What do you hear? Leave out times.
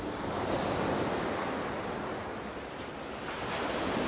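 Ocean surf washing onto a shore.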